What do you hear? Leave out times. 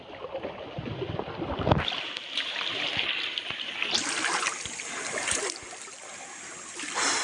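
Water splashing and sloshing as people wade through a shallow, muddy stream.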